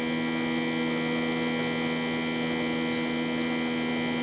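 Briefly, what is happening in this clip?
Boeing 737-800's CFM56-7B jet engines heard from inside the cabin while climbing out after takeoff: a loud, steady drone with several held tones over an even rush of air.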